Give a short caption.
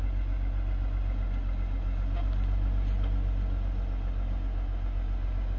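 Heavy earthmoving machine's diesel engine running steadily with a low, even rumble.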